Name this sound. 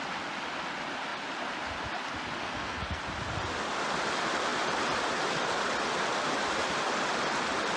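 creek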